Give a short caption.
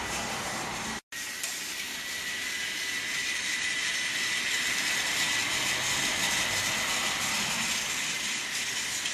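Battery-powered Trackmaster toy train running on plastic track: a steady small-motor whine with a faint high tone, with the wheels rattling on the track.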